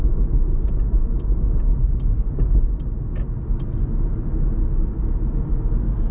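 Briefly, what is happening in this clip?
Car driving at highway speed through a road tunnel: steady low road and engine rumble.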